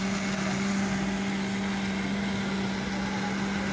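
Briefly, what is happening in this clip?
Countertop blender motor running steadily at high speed, blending a mango shake, with a held hum over the whirring.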